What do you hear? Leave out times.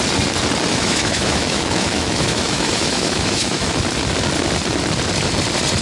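Water splashing and sloshing as someone wades waist-deep through a flooded canal and works a fishing net by hand, over a steady hiss.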